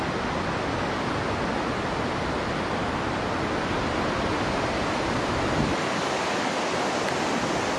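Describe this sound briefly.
Steady rushing of strong storm wind buffeting the microphone.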